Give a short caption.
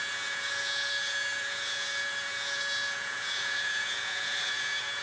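A high-speed rotary tool runs steadily with a small abrasive stone grinding a small steel part. A gritty grinding rasp comes and goes over the motor's steady whine.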